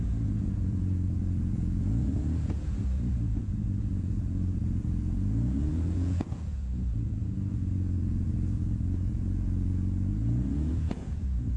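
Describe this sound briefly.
Mazda RX-7 FD's twin-turbo 13B rotary engine, heard at the exhaust, blipped to low revs (up to about 2,700 rpm) over and over.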